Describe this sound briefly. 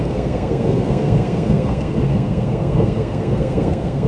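Steady low rumble of a KTX high-speed train running at speed, heard from inside the passenger carriage.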